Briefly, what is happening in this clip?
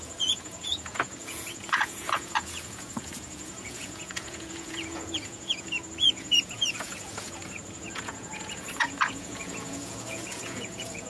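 A broody hen clucking low in her nest while newly hatched ducklings peep in many short, high chirps. A few sharp knocks or taps now and then stand out as the loudest sounds.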